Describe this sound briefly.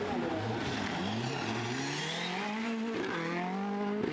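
Rally car engines revving hard as the cars accelerate out of a gravel corner, the pitch climbing and dropping back at each upshift.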